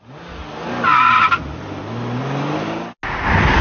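A car engine revving with its pitch slowly rising, and a brief high tyre squeal about a second in. It cuts off abruptly near the end, followed by a low wind rumble on the microphone.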